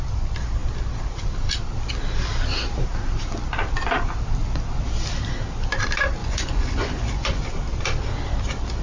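Screwdriver working the metal motor mounting screws out of a White 173 sewing machine: scattered small metal clicks and scrapes, the clearest about 1.5, 3.9, 5.9 to 6.5 and 7.9 seconds in, over a low steady hum.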